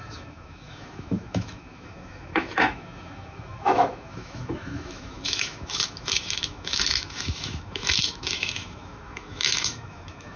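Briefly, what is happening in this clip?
Kitchen handling sounds while spice is sprinkled over raw fish fillets: a few sharp knocks of a container or utensil being handled.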